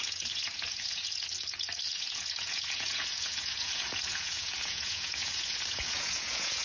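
Thin strips of raw beef dropped by hand into hot butter and oil with garlic and sage in a frying pan, sizzling with many small crackles, growing slightly louder toward the end.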